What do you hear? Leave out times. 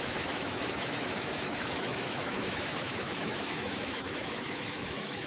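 Stream water rushing over a low rock ledge in a small cascade.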